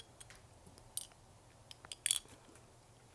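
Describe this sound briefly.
Close-miked mouth sounds: chewing with small wet clicks and smacks.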